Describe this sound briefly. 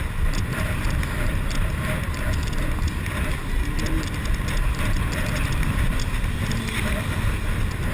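Bicycle ridden fast over brick paving: tyre rumble and the bike's rattling.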